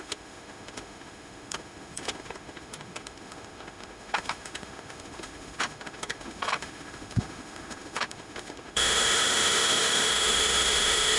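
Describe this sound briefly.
Scattered metal clicks and knocks of a hex key and bolts as a stepper motor and nut housing are fitted to a CNC mill's axis.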